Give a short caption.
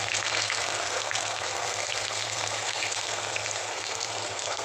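Food deep-frying in hot oil in an iron kadai: a dense, crackling sizzle of bubbling oil.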